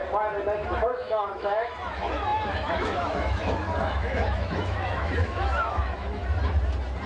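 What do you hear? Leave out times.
Football spectators' crowd chatter: several people talking and calling out at once, over a steady low rumble.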